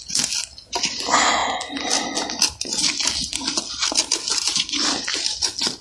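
Lid of a rusted steel box being prised open by gloved hands: faint scattered scrapes, crunches and sharp clicks of corroded metal.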